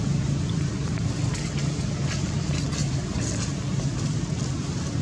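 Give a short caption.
Steady low background rumble, like distant engine or road traffic.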